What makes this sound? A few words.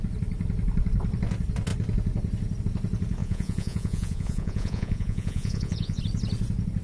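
engine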